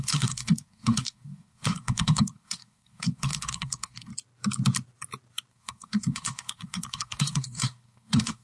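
Typing on a computer keyboard: a quick, irregular run of keystrokes that stops about a second before the end.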